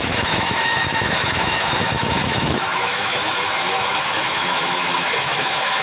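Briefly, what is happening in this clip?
Sawmill band saw ripping a red meranti plank.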